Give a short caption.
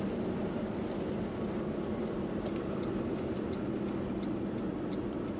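Steady road and engine noise heard inside the cabin of a car driving along a sealed road: a continuous low drone of tyres and engine.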